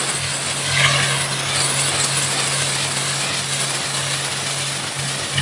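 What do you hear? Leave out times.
Pressure washer lance jet blasting a grimy driveway: a steady hissing spray of water on the ground.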